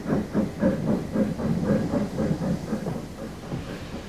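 Steam train hauled by an LBSC A1X Terrier tank engine passing close by: a quick, even rhythm of about six beats a second over a low rumble, fading toward the end as the coaches roll past.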